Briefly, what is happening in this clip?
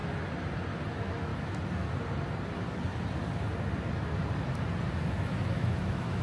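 City road traffic.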